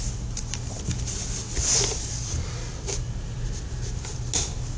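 Close scratchy rustling of a hand stroking a dog's fur next to the microphone, with one sharp click near the end.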